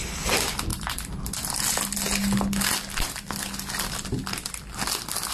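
Clear plastic packaging crinkling irregularly as it is handled and turned over, with one sharp click about three seconds in.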